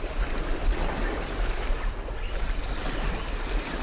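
Sea water washing against shoreline rocks, with wind buffeting the microphone in a low, uneven rumble.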